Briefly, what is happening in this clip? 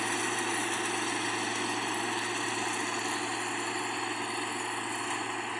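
Tracked rice combine harvester's engine and cutting and threshing machinery running steadily with a constant low hum, growing gradually fainter as the machine moves away.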